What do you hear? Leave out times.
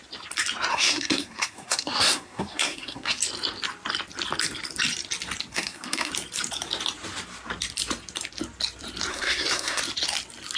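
Close-up chewing and biting of gulai tunjang, beef tendon cooked in curry, eaten by hand off the bone. Irregular wet mouth clicks and smacks run throughout.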